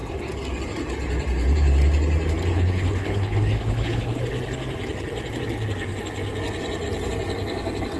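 Garden-railway model freight train's box cars rolling past on the track, a steady rumble and clatter of the wheels on the rails.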